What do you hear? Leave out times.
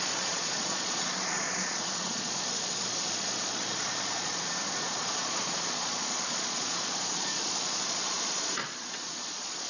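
Steady whooshing hiss of a CNC machine setup running.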